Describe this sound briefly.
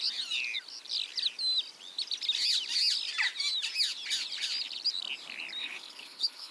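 Dense chorus of small birds chirping and twittering, many short high calls overlapping without pause.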